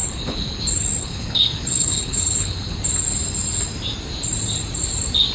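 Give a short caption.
Insects chirping.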